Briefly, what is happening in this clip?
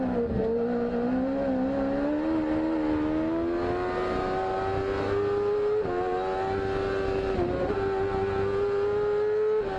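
BRC CM05 Evo sports-prototype race car engine at full throttle, heard from the cockpit. It holds high revs with small dips at each gear change.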